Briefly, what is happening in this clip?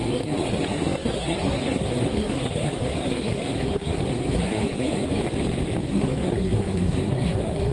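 Toyota Corolla 1.6 rally car driven at speed, its engine running hard under heavy wind and road noise on an exterior-mounted camera.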